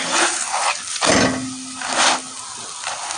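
A spatula scraping under a msemen in a cast-iron pan and flipping it. A sharp knock on the pan about a second in rings on briefly, then comes another short scrape.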